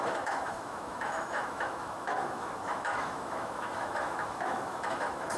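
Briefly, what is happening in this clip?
Irregular metal clicks and knocks from hands-on steel connection work.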